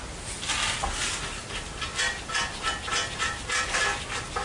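Light metallic clinks and rattles as loose engine parts and bolts are handled and set down on a garage floor, a dozen or so small taps with a brief ring, most of them from about two seconds in.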